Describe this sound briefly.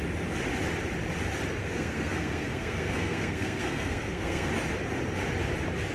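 R46 subway car running along the track, heard from inside the car: a steady rumble of wheels on rails with no break.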